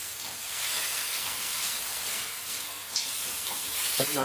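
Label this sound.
frying food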